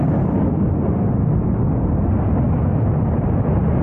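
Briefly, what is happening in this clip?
Space Shuttle Main Engine, a liquid-hydrogen/liquid-oxygen rocket engine, in a static test firing: a steady, unbroken rocket roar, strongest in the low range.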